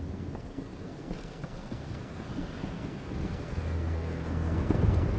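Heavy rain pouring down with a low rumble of thunder, the storm growing louder about five seconds in.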